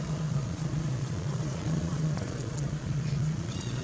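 A motor running steadily, giving a constant low hum, with a few faint short high chirps near the end.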